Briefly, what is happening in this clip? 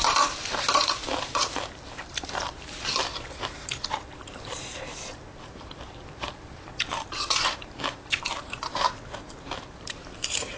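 A person chewing and crunching mouthfuls of spicy salad and raw vegetables close to the microphone, with irregular crunches, some louder than others, scattered throughout.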